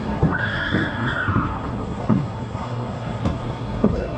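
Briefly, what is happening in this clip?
Intamin steel roller coaster train rolling slowly along the track as the ride comes to an end, with a steady rumble and scattered knocks and rattles.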